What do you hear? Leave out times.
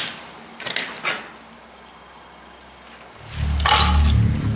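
Footsteps crunching and clinking over rubble and broken debris, a few scattered steps.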